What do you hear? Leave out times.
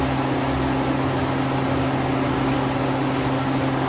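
Induction cooktop running with a steady electrical hum and fan noise, under a steady hiss from the shrimp frying in the pan.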